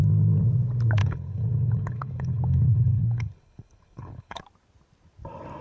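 Underwater recording: a loud, low pulsing rumble that cuts off abruptly a little over halfway through, with scattered sharp clicks, followed near the end by a fainter steady hum with a clear tone in it.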